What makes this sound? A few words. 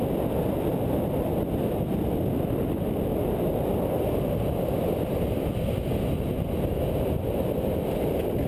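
wind noise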